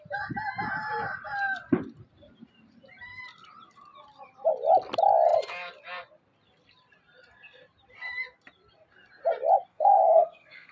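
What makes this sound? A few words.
dove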